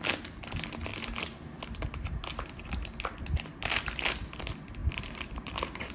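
A shiny foil blind-bag wrapper crinkling and crackling as it is handled and pulled open by hand, in an irregular run of crackles.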